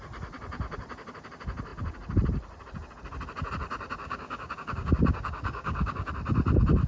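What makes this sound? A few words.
dog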